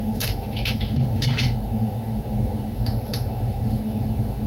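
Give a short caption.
Light clicks and scrapes of a thin metal blade prying the circuit board out of a BMW remote key's plastic shell.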